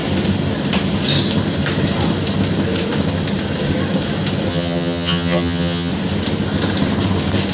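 Hot oil sizzling steadily with occasional light crackles, from shallow-frying potato patties (aloo pattice).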